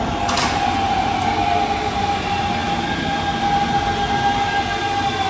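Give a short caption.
Electric train running through the station: a steady electric motor whine over wheel and track rumble.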